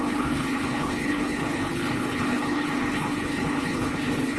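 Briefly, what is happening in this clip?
Steady hum of a generator engine running, with several held tones and no change in pitch.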